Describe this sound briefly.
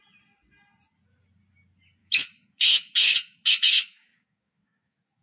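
Black francolins calling.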